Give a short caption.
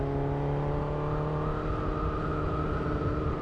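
Kawasaki ZX-10R inline-four engine pulling in gear.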